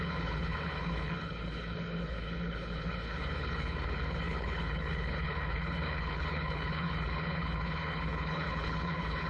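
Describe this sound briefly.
Honda GL1100 Gold Wing's flat-four engine running steadily at road speed on a sidecar rig.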